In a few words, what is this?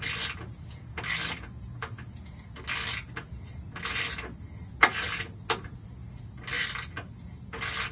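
ratchet wrench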